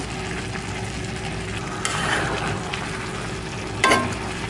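Spicy lamb stew with glass noodles and tofu skin sizzling steadily in a wide enamelled braiser as it is stirred with a metal slotted spatula. There is a louder stir about two seconds in, and a sharp clink of the spatula on the pan about four seconds in.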